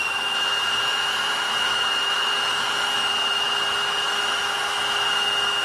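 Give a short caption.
Bosch Bulldog Extreme SDS rotary hammer spinning a Brasscraft inside pipe cutter inside a 3-inch PVC pipe, a steady motor whine as the cutter works at the pipe wall.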